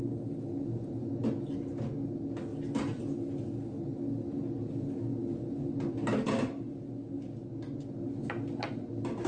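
Light clicks and knocks of a small shaker bottle being shaken and tapped over a glass baking dish, the loudest knock about six and a half seconds in, over a steady low hum.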